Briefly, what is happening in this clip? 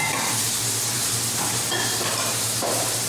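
Scattered clinks and knocks of metal pots, utensils and dishes being handled in a kitchen, about eight separate strikes over a steady low hum and hiss.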